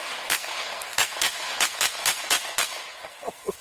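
Beretta CX4 Storm 9mm semi-automatic carbine fired rapidly, about nine sharp shots in under three seconds, then a short pause near the end.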